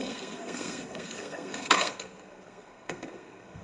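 Metal ladle stirring and scraping around a metal pot of milk, then three sharp metal-on-metal clinks, about one and a half, two and a half and three and a half seconds in.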